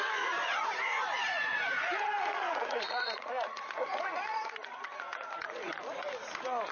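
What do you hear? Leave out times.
Voices of players and spectators shouting and calling over one another at a football game, with scattered clapping and cheering.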